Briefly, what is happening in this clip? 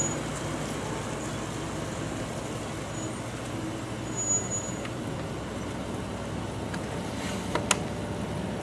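Steady low hum of motor vehicle noise.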